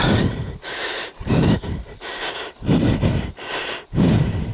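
A person breathing hard and loudly, with a heavy breath about every second and a half, winded from the work of hauling a mired motorcycle out of the mud.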